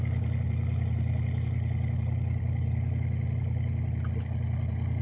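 A boat's motor running at a steady low drone.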